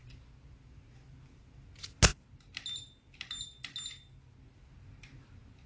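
Eclipse CD3100 car stereo head unit giving three short high beeps about three to four seconds in as buttons on its faceplate are pressed, with a single sharp click just before them. A faint low hum runs underneath.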